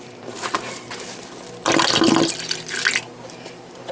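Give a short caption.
Wet plastic bags crinkling and rustling while water sloshes and drips in a plastic basin, as a soaked plastic coolant reservoir is unwrapped and lifted out of the water.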